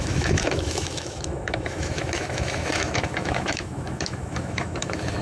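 Food packaging being handled and unpacked: a string of sharp crinkles and rustles, over a low steady rumble of wind on the microphone.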